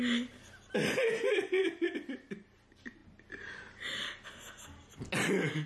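A voice holding one steady note that stops about half a second in, followed by laughter, with a second burst of laughter near the end.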